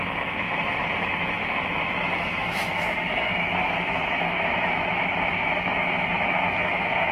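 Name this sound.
hydraulic pump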